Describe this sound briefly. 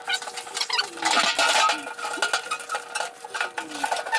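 Cloth rag rubbed hard over a steel VW Beetle hood while it is wiped down with mineral spirits, a fast scrubbing with squeaks.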